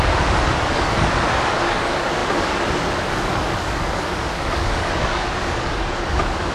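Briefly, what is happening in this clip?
Wind buffeting the microphone of a moving bicycle: a steady low rumble under a hiss of rushing air.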